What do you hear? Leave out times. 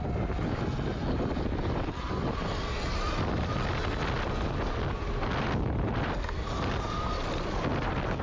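Stock 2020 Sur Ron X electric dirt bike ridden hard on a dirt track: heavy wind buffeting on the microphone, with the electric motor's faint whine gliding up and down as the bike speeds up and slows.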